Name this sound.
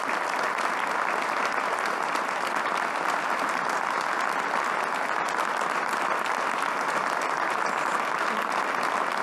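applause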